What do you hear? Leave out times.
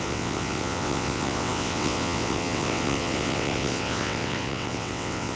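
Steady rush of ocean surf breaking on the beach, with a constant low hum underneath.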